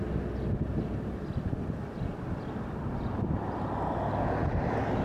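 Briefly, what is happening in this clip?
Heavy trucks driving past on a rough, broken road with their diesel engines running, their bodies rattling and banging over the bumps.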